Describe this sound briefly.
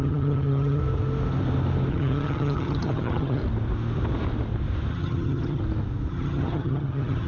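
Jet ski engine running at speed over a choppy sea, with wind buffeting the microphone and water spray hissing.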